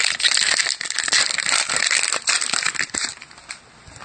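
Foil wrapper of a trading-card pack crinkling and tearing as it is ripped open by hand, a dense crackle that stops a little over three seconds in.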